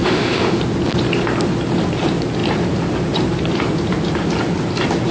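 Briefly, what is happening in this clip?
Dogs tugging and chewing on a rope toy, faint mouthing and gnawing with a few small clicks.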